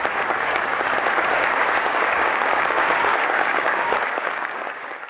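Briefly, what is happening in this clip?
Crowd applauding.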